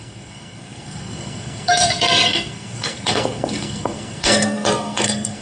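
Slotted steel spatula clinking and scraping against an iron kadai, stirring urad dal in hot oil for a tempering. The first two seconds are quiet, then sharp ringing clinks come in quick succession.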